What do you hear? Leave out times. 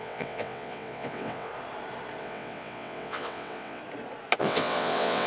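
Several button clicks from a car's overhead console.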